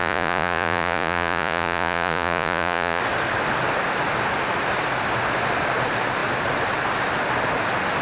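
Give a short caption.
Steady rush of river water flowing over rocks and small cascades, an even hiss with no breaks.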